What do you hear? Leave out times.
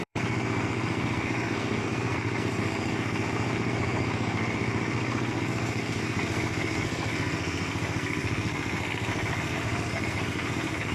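Sawmill band saw running steadily and cutting through a squared sonokeling (Indian rosewood) beam: a constant machine drone with the hiss of the blade in the wood.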